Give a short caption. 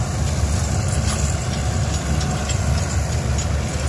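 Swaraj combine harvester's diesel engine running steadily as its unloading auger empties paddy into a tractor trolley, with a tractor engine idling alongside.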